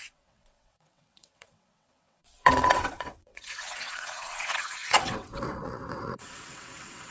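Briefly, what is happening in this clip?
A run of close-up kitchen food-prep sounds.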